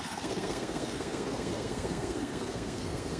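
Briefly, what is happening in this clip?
Mil Mi-8-type helicopter's turbines running close by.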